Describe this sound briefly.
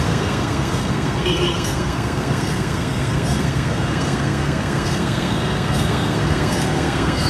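Steady street traffic noise from a stream of passing motor scooters and motorbikes.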